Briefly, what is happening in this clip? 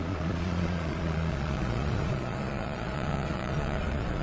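Two diesel tractors, a red Fiat and a green Fendt, running hard under heavy load as they pull against each other in a tug-of-war, the engine pitch wavering up and down as they strain.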